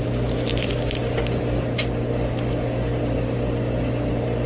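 Steady low machine hum, with a few light clicks about a second in and another at two seconds.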